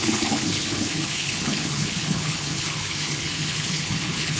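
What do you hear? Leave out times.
Hot kitchen tap running steadily, its stream splashing over an inkjet printhead held under it and into a stainless steel sink.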